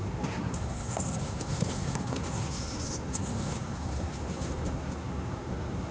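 Light rustling and scratchy patter in dry grass from a small puppy moving about on its feet, over a steady outdoor background hiss.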